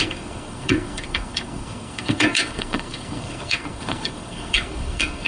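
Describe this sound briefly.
Irregular sharp metallic clicks and ticks from bicycle wheel spokes and a hand tool as the spokes are worked loose at the rim.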